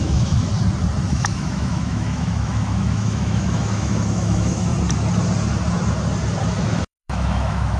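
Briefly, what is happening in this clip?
Steady low rumble of a motor vehicle engine or road traffic out of view.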